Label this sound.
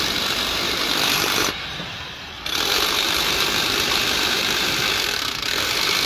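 chipping hammer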